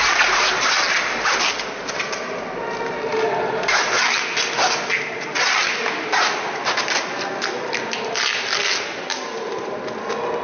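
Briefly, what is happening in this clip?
Adhesive tape being torn off the roll in a quick irregular series of short rips and rasps as it is wound around a joint of wooden beams.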